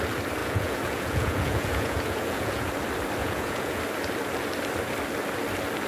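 Steady rushing and splashing of a pond aerator churning the water, with wind buffeting the microphone.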